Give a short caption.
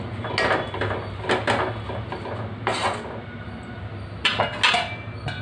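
Spatula stirring amaranth leaves and onions in a nonstick wok: irregular knocks and scrapes of the spatula against the pan over a steady low hum.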